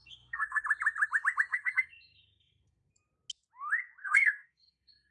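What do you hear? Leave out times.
White-rumped shama singing: varied phrases of clear gliding whistles, a fast trill and harsher scratchy notes, broken by short pauses.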